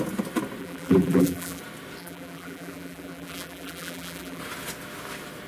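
Short handling noises: rustling and a few dull knocks, loudest about a second in, as the resin vat and the plastic-wrapped printer are handled. After that, only low steady room tone.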